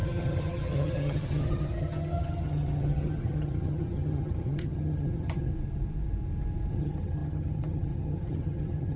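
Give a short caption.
The Boeing 777-300ER's GE90 turbofan engines at takeoff power, heard from inside the cabin.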